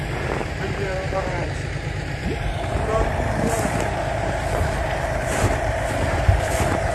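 A vehicle engine running steadily at low revs, a low rumble with a faint steady whine joining about halfway through.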